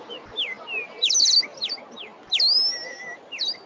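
Several birds chirping: a quick run of short falling chirps, with two louder bursts about a second and a half and two and a half seconds in, the second drawing out into a whistle.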